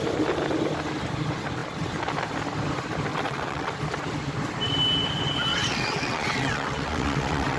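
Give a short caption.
Steady rumble of a road vehicle's engine and tyres with wind noise, heard from inside the vehicle as it crosses a steel truss bridge.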